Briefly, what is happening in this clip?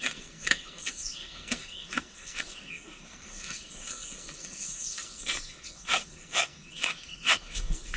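Knife blade peeling the skin off cassava roots by hand.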